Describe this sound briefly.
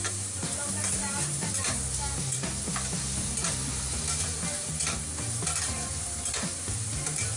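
Chopped onions and green chillies sizzling in hot oil in a nonstick kadai while a spatula stirs them, with frequent clicks and scrapes of the spatula against the pan.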